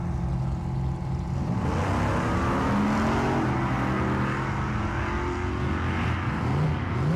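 Two drag racing cars launching off the starting line and accelerating down the strip. Their engines hold steady revs on the line, then about one and a half seconds in get louder, with the pitch rising, dropping back and rising again as they pull away.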